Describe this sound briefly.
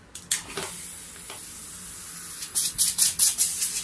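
Hermetic refrigerator compressor rigged as an air pump, running with a low hum just after being switched on.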